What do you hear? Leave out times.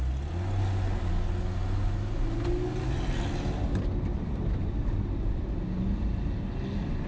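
Porsche 911 (997) flat-six engine heard from inside the cabin, pulling away and accelerating hard through the gears: the engine note climbs in pitch several times and drops back at each shift.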